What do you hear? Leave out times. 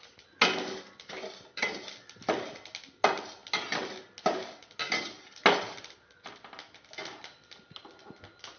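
Steel spatula scraping and stirring whole dry spices (coriander seeds, fennel, peppercorns, bay leaves, red chillies) around a stainless-steel pan as they dry-roast, in a rapid series of scrapes.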